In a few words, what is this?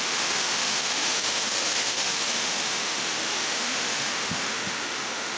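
rain and wind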